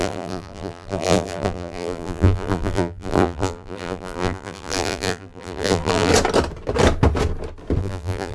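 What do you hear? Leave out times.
Cardboard and plastic packaging of boxed vinyl figures being handled: irregular rustles, scrapes and light clicks throughout, with a few sharper knocks.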